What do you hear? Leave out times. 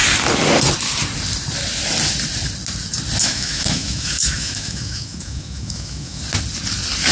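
Campfire of dry branches and twigs crackling, with irregular sharp pops and snaps over a faint hiss.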